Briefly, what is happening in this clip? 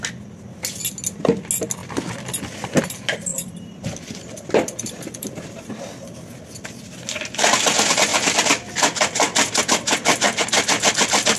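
Light clicks and clinks of small objects being handled.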